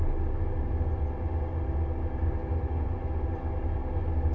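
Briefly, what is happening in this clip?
Pellenc Optimum 890 grape harvester running steadily as it drives along a vine row, heard from inside the cab: a constant low engine drone with several steady whining tones above it.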